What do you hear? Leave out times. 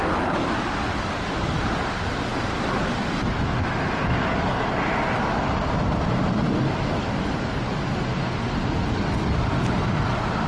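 Steady rumble of vehicle traffic, swelling a few times as vehicles pass.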